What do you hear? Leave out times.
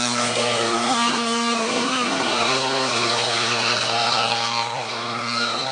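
Two Peak Models Sbach 30cc RC aerobatic planes' DLE-30 single-cylinder two-stroke petrol engines opening up for takeoff.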